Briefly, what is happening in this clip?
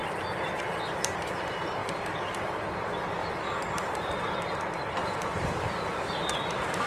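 Irregular sharp taps of a great spotted woodpecker pecking at peanuts in a wire-mesh feeder, over a steady background hiss.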